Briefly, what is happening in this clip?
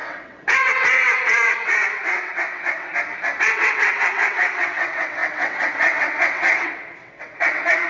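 Competition duck call, custom made by JJ Lares, blown in a realism routine.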